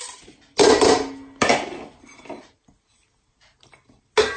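Wooden spoon and bowl knocking and scraping against a rice cooker's metal inner pot as rice is tipped in: a cluster of loud knocks about a second in, a few smaller ones after, then near the end a sharp clink with a brief ringing as the plate of aromatics is scraped into the pot.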